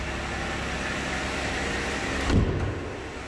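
2016 Jeep Wrangler Unlimited Rubicon's 3.6-liter Pentastar V6 idling, a steady low hum, with a single loud thud about two and a half seconds in as a car door is shut.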